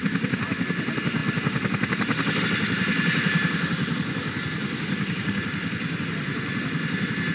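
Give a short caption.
Large military helicopter running on the ground, its rotors turning with a steady, rapid beat over a constant engine hiss.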